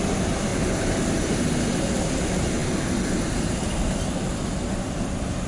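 Passenger train rolling away along the track: a steady low rumble of coaches on the rails, easing slightly near the end as the last coach recedes.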